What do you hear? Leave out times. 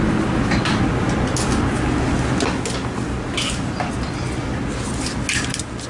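Scattered light clicks and clinks of small plastic and metal parts of a disassembled wireless mouse being handled, over a steady low hum.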